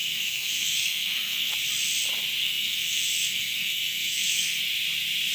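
Cicadas buzzing in chorus: a steady, shrill, unbroken drone, with a higher buzz swelling in and out about every second and a quarter.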